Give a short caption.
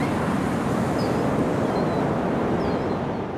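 Ocean surf washing steadily.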